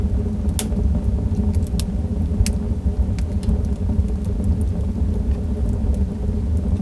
Sound effects > Natural elements and explosions
The fire in the oven. Recorded on the zoom H1n recorder